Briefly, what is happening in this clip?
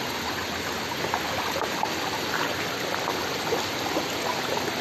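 Shallow mountain stream running over rocks and boulders, a steady rush of water.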